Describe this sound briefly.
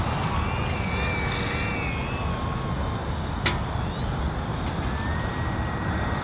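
Outdoor ambience with the faint high whine of a HobbyZone Apprentice STOL S ultra-micro RC plane's electric motor and propeller flying overhead.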